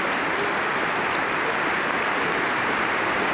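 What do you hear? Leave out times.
A large arena crowd giving a standing ovation: dense, steady applause.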